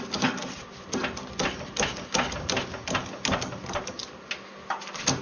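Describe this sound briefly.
Metallic clicks and clinks of a hand tap wrench as a 5/8-inch, 18-threads-per-inch tap is turned in the drilled end of a Wisconsin VH4D crankshaft.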